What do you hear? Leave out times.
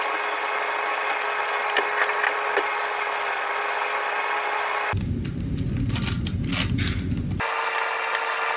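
Layers of a large plastic Rubik's-style cube being turned by hand: a continuous soft clicking and scraping of plastic.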